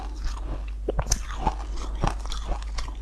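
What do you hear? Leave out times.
Close-miked crunching and chewing of packed shaved ice: many short, sharp crunches as it is chewed.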